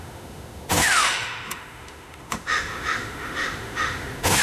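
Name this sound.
air rifle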